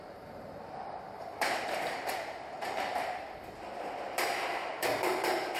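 Single shots from airsoft guns: a string of sharp, irregularly spaced cracks starting about a second in, over a steady hiss.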